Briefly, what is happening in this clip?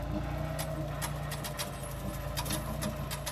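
Compact tractor engine running steadily under load while its rear-mounted forestry mulcher shreds brush, with a wavering whine over the engine note. Frequent sharp cracks and ticks run throughout.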